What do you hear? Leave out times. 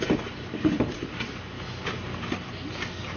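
Cardboard packaging rustling and tapping as small candle boxes are lifted out of a shipping box and handled, with scattered crinkles and knocks throughout, over a steady low hum.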